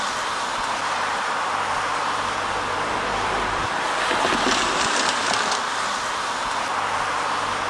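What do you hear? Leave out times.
Diesel train engines running steadily at a distance.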